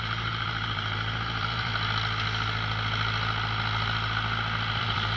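2009-model Rossi 510 tractor's diesel engine running steadily while it drives a rotavator through the field, a constant low drone.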